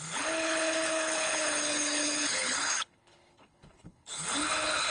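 Cordless drill with a 1/4-inch bit drilling pilot holes through the Jeep's fiberglass hard top. It runs in two bursts of about two and a half seconds, with a short pause between and the second starting about four seconds in. Its motor whine drops slightly in pitch partway through each burst.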